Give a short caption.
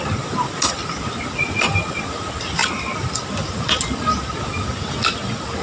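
Eating sounds from close up.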